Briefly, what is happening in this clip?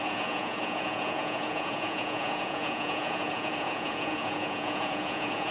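CNC groove-cutting machine with electric-motor cutting heads running on a creper/shredder roller: a steady machine hum and whine with several constant tones.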